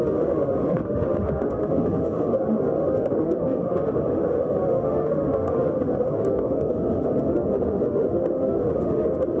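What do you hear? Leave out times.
Steady underwater noise picked up with the microphone submerged: a dense, even rumbling wash without breaks or any clear pitch.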